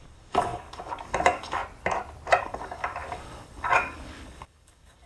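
Socket wrench working the bolts of a motorcycle's front brake caliper: a run of irregular metallic clicks and clinks, stopping about four and a half seconds in.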